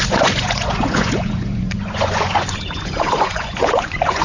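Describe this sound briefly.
Water splashing and sloshing in short, irregular bursts, with scattered knocks and clicks, as a freshly caught rainbow trout is handled to be kept.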